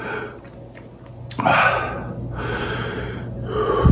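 A man breathing out hard through pursed lips as hot sauce burns his mouth: two long hissing exhales, then a forceful blow near the end that buffets the microphone.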